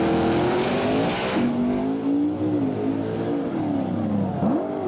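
Two nitrous-fed outlaw drag cars held at a steady high rev on the line, then launching and pulling away downtrack. A loud rushing noise over the engines cuts off about one and a half seconds in, and the engine pitch then wavers up and down as the cars struggle for traction.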